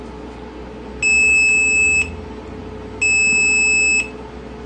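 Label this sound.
warning buzzer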